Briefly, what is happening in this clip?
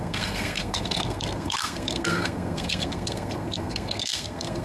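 Hard plastic parts of a Hikarian Ukkari transforming toy clicking and snapping as it is folded by hand from train into robot form. Scattered light clicks, with a few sharper snaps.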